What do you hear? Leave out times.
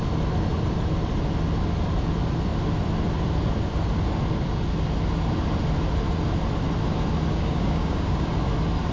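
Helicopter engine and rotor noise, a loud steady drone that does not change.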